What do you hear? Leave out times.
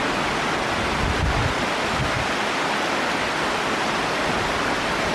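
Small waterfall pouring over rocks into a stream: a steady rush of falling, splashing water.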